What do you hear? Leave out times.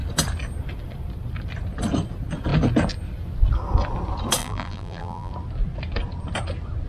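Gorilla Cart poly dump cart being pulled along, its plastic bed and steel frame rattling and clicking with many sharp knocks as its wheels roll over concrete.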